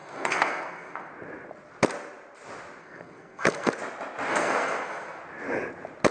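Airsoft pistol shots: about six single sharp cracks at uneven intervals, two of them close together near the end, with stretches of rustling noise in between.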